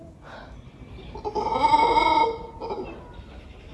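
A mantled howler monkey giving one short call of about a second, starting a little after a second in, with fainter brief sounds before and after it.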